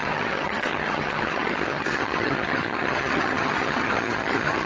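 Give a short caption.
Steady rush of running water.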